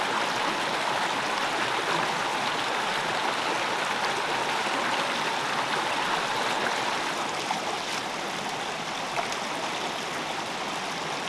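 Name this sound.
stream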